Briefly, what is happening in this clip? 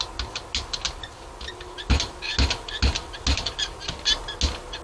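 Hand brayer rolling acrylic paint across a gel printing plate: a sticky, crackling sound with many irregular clicks as the roller works the tacky paint out.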